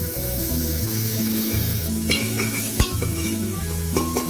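Diced mixed vegetables sizzling in hot oil in an aluminium pressure cooker as they are stirred and sautéed with a spatula. From about halfway in there are a few short knocks and scrapes of the spatula against the pot.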